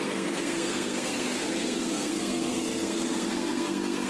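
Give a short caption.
Vehicle engine running amid street traffic noise.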